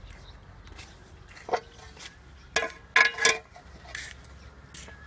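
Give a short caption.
Hand-lever hydraulic pump and hole punch being worked on a metal plate: scattered metal clicks and knocks.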